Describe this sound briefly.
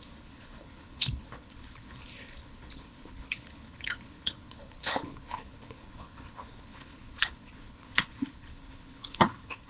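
Close-up eating sounds from a person eating rice and chicken curry by hand: chewing and wet mouth sounds, with many short irregular clicks and smacks.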